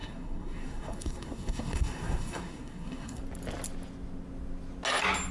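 A short beep tone at the very start, then soft cloth handling noises as a kitchen apron is taken off and bundled up. A single knock comes about one and a half seconds in and a brief rustle near the end, over a steady low hum.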